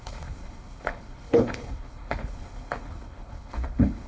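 Footsteps on a wooden floor, about six steps at a walking pace, with one louder knock about one and a half seconds in.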